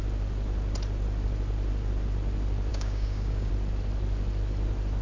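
Two faint computer mouse clicks, about half a second in and about two and a half seconds in, over a steady low hum.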